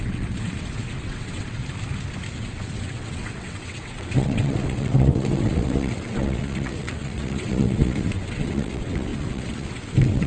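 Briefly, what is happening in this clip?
Steady heavy rain during a summer thunderstorm.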